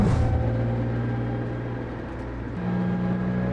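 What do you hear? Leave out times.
Vehicle engine running steadily, heard from inside a moving vehicle, its pitch easing slightly downward.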